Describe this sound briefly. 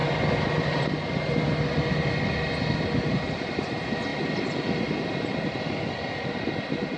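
Airbus A319 airliner's twin jet engines running at low taxi power as it taxis, a steady whine with several held tones over a rushing hiss.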